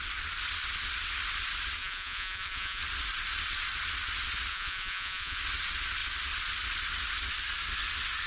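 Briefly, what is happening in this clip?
Steady hissing cabin noise inside a light aircraft's cockpit as it taxis, with a low rumble underneath and no change in level.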